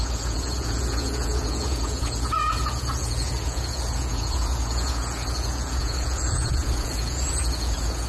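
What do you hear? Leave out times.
Backyard chickens clucking over a steady chorus of crickets.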